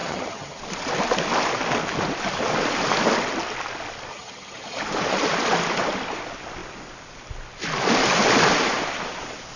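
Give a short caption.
Sea waves breaking on a shore.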